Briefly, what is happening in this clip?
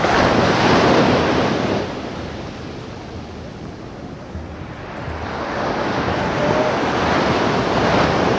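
Ocean surf breaking on a sandy beach, rising and falling in slow swells.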